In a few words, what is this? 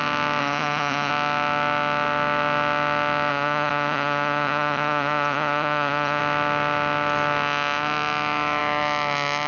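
ice blower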